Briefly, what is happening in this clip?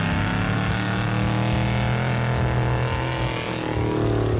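Desert race truck speeding past at high revs on a gravel track.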